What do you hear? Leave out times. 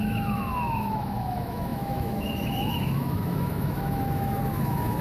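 Several vehicle sirens wailing at once, their rising and falling tones overlapping.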